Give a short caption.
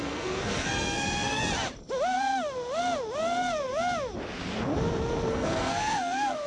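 Brushless motors (Emax RS2205 2300kv) spinning 5-inch 3D props on an FPV quadcopter, heard from the onboard camera.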